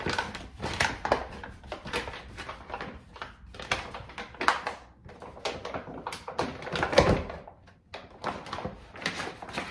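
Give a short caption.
Seasonings being shaken from their containers onto raw ground deer meat: bursts of rapid clicking and rattling, broken by short pauses.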